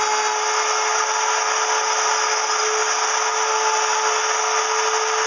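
Wood router running steadily on a router milling machine, cutting into a small block of wood. Its motor gives a constant high hum over an even hiss.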